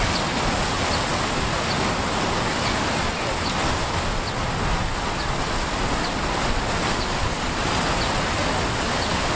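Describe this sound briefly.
Water from a two-tiered fountain's many jets splashing steadily into its basin, a constant rushing of falling water.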